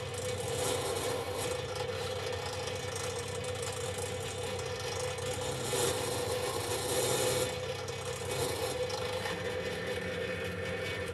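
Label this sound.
power drill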